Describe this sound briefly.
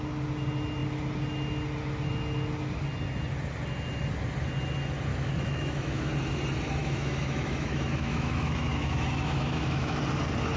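Case CX220C excavator's diesel engine running under load while its travel alarm beeps steadily as the tracks move.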